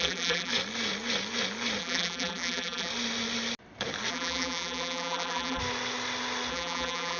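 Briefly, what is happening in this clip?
Magic Bullet personal blender grinding tomatoes, green chili and garlic into a sauce.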